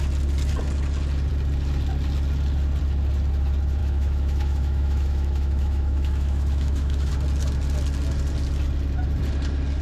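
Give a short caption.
Steady low drone of a shrimp trawler's diesel engine driving the twin-drum trawl winch as its steel cable pays out to set the nets.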